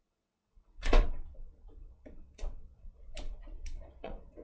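Plastic 24-pin ATX power connector being pushed into a braided extension cable: a sharp click about a second in, then several smaller clicks and the rustle of sleeved cables being handled.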